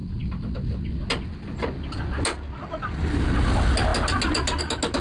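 A ratchet wrench clicking in a quick run of about eight clicks a second as it tightens a coil-over shock absorber's mounting bolt, after a few single metal taps. A low vehicle rumble swells underneath, with birds chirping.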